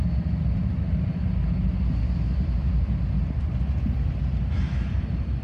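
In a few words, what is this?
engine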